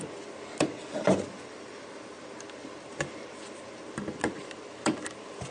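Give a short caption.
Cutting nippers snipping side-dot rods off at the edge of a guitar fretboard: a series of sharp, irregular clicks.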